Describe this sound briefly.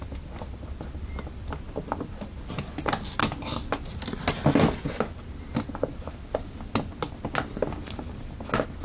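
Scattered small metal clicks and taps as the quick-release switch, spring and pawl parts of a vintage Craftsman 3/8-inch drive ratchet are worked back into place with needle-nose pliers, with crinkling from gloved hands.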